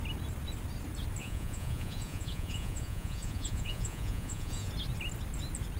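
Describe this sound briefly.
Small birds chirping: many short, high calls coming quickly one after another, over a low steady rumble.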